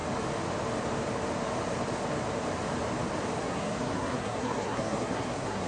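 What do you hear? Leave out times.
Steady flight-deck noise of an Embraer 175 airliner on final approach: an even rushing of air with a faint steady hum underneath.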